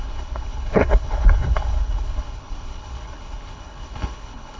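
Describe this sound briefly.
Handling noise on an action camera.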